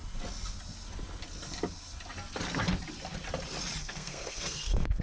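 Scattered clicks and clatter of hand tools on metal under a car's hood, over a low rumble of wind on the microphone, with a loud double knock about five seconds in.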